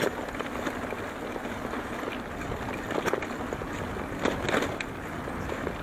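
Bicycle tyres rolling over a road of concrete slabs, a steady rolling and wind rush with a few sharp knocks and rattles as the bike jolts over the joints between the slabs.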